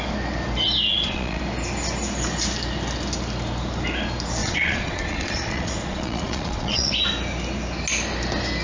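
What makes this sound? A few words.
spoon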